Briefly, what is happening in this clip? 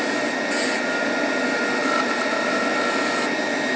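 Wood lathe spinning an end-grain, multi-species wood pen blank while a turning gouge cuts it: a steady high motor whine under the rasping scrape of the tool peeling shavings off the wood.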